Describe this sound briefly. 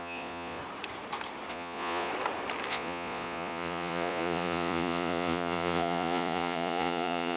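Korail Class 311000 electric multiple unit pulling away from the platform.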